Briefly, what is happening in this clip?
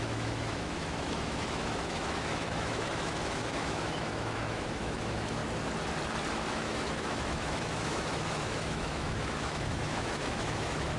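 Wind and water at the shoreline, with a steady low hum from the passing cruise ship Celebrity Reflection.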